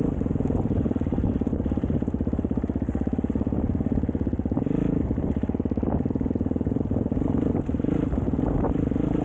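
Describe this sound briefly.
Dirt bike engine running steadily at low speed, with scattered knocks and rattles as the bike rolls over railway sleepers and ballast.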